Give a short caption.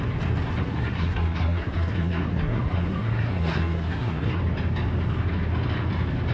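Portable cement mixer running steadily, its motor humming low as the drum turns.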